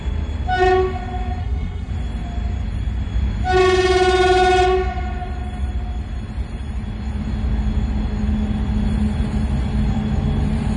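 An approaching locomotive sounds its horn twice: a short toot about a second in, then a longer blast of about a second and a half near four seconds in. A low rumble from the train runs underneath and grows a little louder as it nears.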